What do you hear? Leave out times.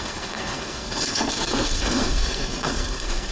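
Utensils clicking and scraping against an aluminium pot as chicken hot-pot is dished out into a bowl, over a low, steady sizzle of cooking.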